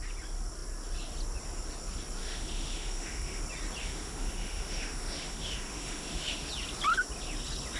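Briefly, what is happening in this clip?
Outdoor birdsong: scattered short bird chirps and calls over a steady high-pitched insect hum, with a low rumble underneath that swells a few times.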